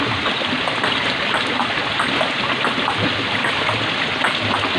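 Table tennis rally: a ping-pong ball clicking off paddles and the table, a few sharp clicks a second in an uneven rhythm, over a steady hiss.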